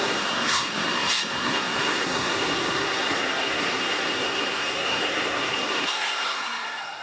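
Foundry furnace's electric air blower running steadily with a high whine. About five and a half seconds in it is switched off, and the whine falls in pitch as the blower spins down. Two short knocks come a second or so after the start.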